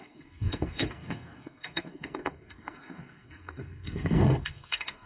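Cast-iron toy race car being handled as its hinged engine-cover panel is worked open: scattered short metallic clicks and knocks, the sharpest about half a second in, with a duller knock a little over three and a half seconds in.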